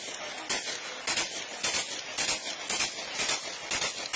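Celebratory gunfire: a rapid, uneven string of sharp shots, about four to five a second, fired into the air over a crowd.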